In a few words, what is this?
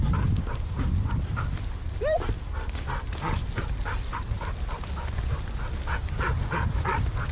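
dog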